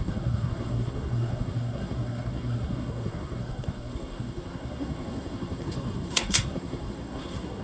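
A 1988 Codep Hugger ceiling fan running with a noisy motor. A low hum is strong for the first few seconds and then fades. Two sharp clicks come close together about six and a half seconds in.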